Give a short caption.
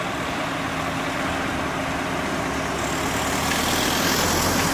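Scania P 450 turntable ladder truck's diesel engine and ladder hydraulics running steadily while the ladder lowers its rescue basket.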